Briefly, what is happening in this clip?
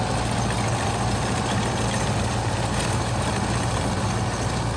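Kubota M8540 tractor's four-cylinder diesel engine running steadily under load while driving a rear-mounted rotary tiller through sandy soil.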